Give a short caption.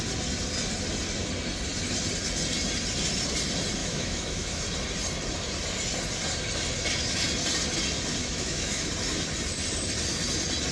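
Freight cars of a mixed freight train rolling past at a grade crossing, their wheels running on the rails in a loud, steady rumble with no letup.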